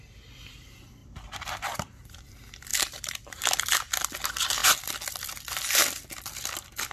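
Shiny foil wrapper of an Upper Deck hockey card pack being torn open and crinkled by hand, a rustling crackle that starts about one and a half seconds in, grows loud in the middle and stops about a second before the end.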